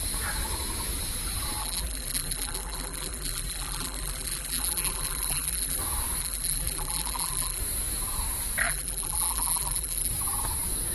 walking in the Hiking trails, Cicadas, Frogs, Sony PCM D50 + Soundman OKM II